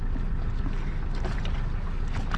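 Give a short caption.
Boat engine running steadily underway, with water and wind noise.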